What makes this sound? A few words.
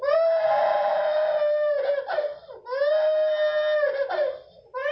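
child crying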